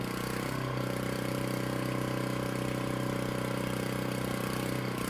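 A 3-horsepower Tecumseh single-cylinder gas engine running at a steady speed, belt-driving a converted Craftsman 10-inch table saw. Its note firms up about a second in and then holds even.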